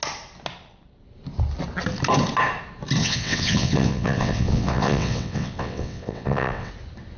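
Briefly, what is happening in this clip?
Empty plastic water bottle being pushed, rolled and bitten by a French bulldog puppy on a hardwood floor.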